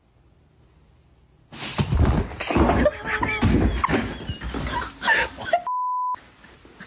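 Loud jumble of voices and knocks, cut about five and a half seconds in by a half-second steady censor bleep.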